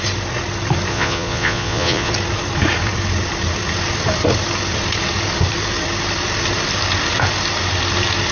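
Batter-coated chicken pieces sizzling in shallow hot oil in a nonstick frying pan as they are spooned in one by one, with sharp taps of a metal spoon now and then, the loudest about halfway through and near the end.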